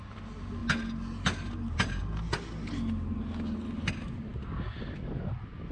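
Forklift and idling diesel engines running at a steady low rumble, with a hum that holds for a second or so twice. Five sharp metal clanks come about half a second to a second apart as freight is handled onto the flatbed trailer.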